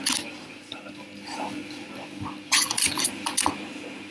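A baby slapping a hard tabletop with an open hand: a couple of sharp slaps just after the start, then a quick run of several slaps about three seconds in and one more near the end.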